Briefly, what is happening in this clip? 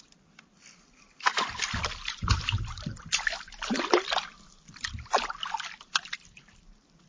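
A hooked crappie splashing at the surface beside a kayak.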